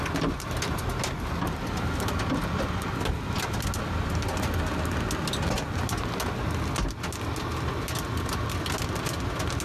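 Hailstones striking the car's body and cracked windshield, heard from inside the cabin: irregular sharp knocks, several per second, a few of them much harder than the rest, over the car's steady low rumble.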